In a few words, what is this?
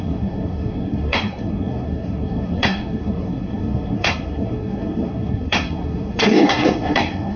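metronome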